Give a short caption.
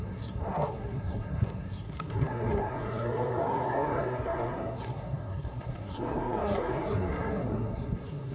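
Locomotive multi-chime air horn sounding a series of long and short blasts, over the low rumble of an approaching train.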